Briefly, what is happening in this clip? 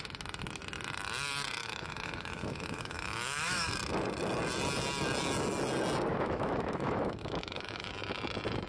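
The 26cc Zenoah two-stroke gasoline engine of a 1/8-scale Proboat hydroplane RC boat running at speed, its pitch rising and falling again and again as the throttle changes.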